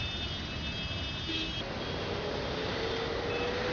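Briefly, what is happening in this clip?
Heavy road traffic: a steady rumble of trucks and cars passing on a busy road.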